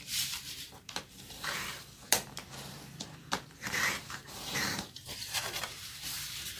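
Paper being folded and creased with a plastic bone folder: rubbing strokes of the folder along the fold and paper rustling as it is handled, with a few sharp taps, the loudest about two seconds in.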